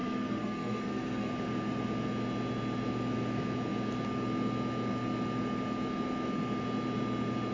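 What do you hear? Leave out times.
Steady hum and hiss with a few constant tones, like a fan or motor running, unchanging throughout.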